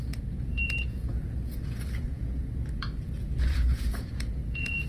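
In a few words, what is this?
barcode scanner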